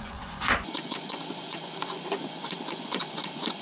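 Ceramic knife slicing a peeled potato on a wooden cutting board: two heavier cuts, then a string of about a dozen sharp taps as the blade goes through and strikes the board.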